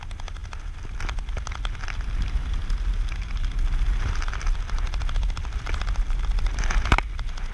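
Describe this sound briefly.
Wind rushing over a helmet camera's microphone while flying under an open parachute canopy: a steady rumble with crackling buffeting.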